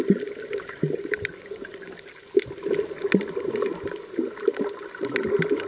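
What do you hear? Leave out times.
Muffled underwater sound picked up by a submerged camera while snorkelling: uneven surges of sloshing, gurgling water, dotted with scattered sharp clicks.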